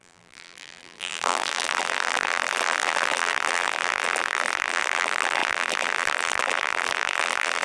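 Audience applauding after a flute quartet's final note: a second of silence, a few first claps, then full, steady applause from about a second in.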